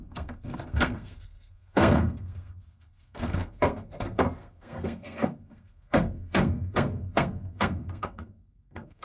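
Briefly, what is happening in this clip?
Repeated, irregular hammer strikes on a chisel driven into the rusted sheet-steel cargo floor pan, breaking it away at its spot welds.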